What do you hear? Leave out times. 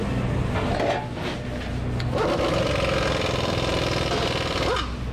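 A motor runs steadily under a low hum.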